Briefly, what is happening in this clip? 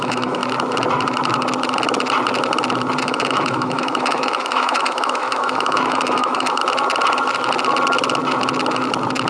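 Motorcycle running steadily under way: an even, unbroken drone with one constant low hum and no rise or fall in engine pitch.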